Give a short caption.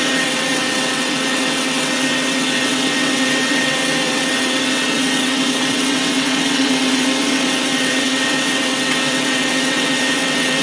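Electric meat grinder starting up at once and running steadily as it grinds raw chicken breast: a loud, even motor hum with a high whine over it.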